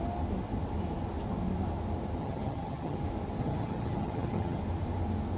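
Steady road and engine rumble inside a moving car's cabin, low and even with no distinct events.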